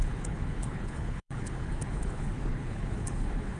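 Steady low rumble of room noise with scattered light ticks of a stylus tapping on a tablet screen while writing. The sound cuts out completely for a split second about a second in.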